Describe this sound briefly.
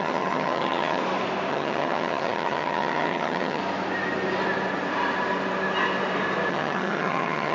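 Steady chatter of a large crowd in a big hall.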